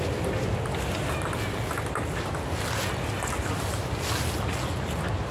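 Wind rumbling on the microphone, steady throughout, with one short sharp click about two seconds in.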